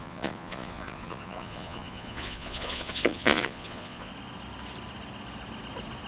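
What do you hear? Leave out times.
Puppy splashing in a plastic kiddie pool, pawing at the water in irregular bursts of sloshing and dripping, with short lulls between.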